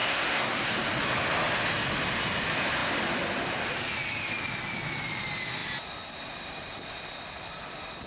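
F-35B stealth fighter's jet engine running loud as it hovers and sets down vertically on the carrier deck, its whine falling in pitch as the engine throttles back after touchdown. About five and a half seconds in, the sound cuts abruptly to a quieter, steady jet whine held at several fixed pitches.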